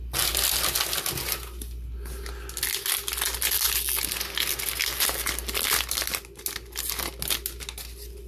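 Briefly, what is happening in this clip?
Foil wrapper of a trading-card booster pack being torn open and crinkled, in several loud bursts of rustling.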